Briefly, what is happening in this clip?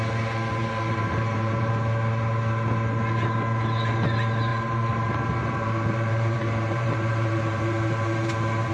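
Suzuki two-stroke pickup engines racing at steady revs: a loud, constant buzzing drone with wind rushing over the microphone.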